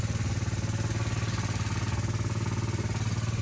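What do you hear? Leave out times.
Small gasoline engine of an amusement-park antique car ride running steadily under throttle, its firing pulses fast and even.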